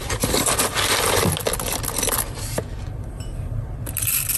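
Paper coffee-bean bag crinkling as a metal measuring spoon scoops whole beans and tips them into a Kalita hand grinder's hopper, with the beans rattling and clicking. The crinkling dies down about three seconds in and comes again briefly near the end.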